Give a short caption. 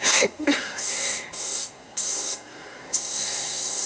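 Aerosol can of carpet cleaner spraying foam onto carpet in three hissing bursts: two short sprays.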